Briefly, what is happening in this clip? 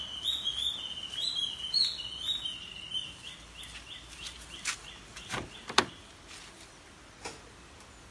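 Scattered clicks and knocks of handling in and around a car.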